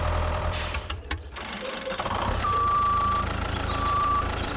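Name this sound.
tractor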